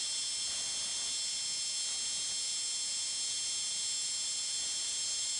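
Milling machine spindle running with an end mill cutting into a brass disc: a steady high-pitched hiss and whine that starts abruptly just after the beginning and holds without change.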